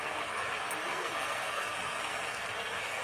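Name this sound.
frying food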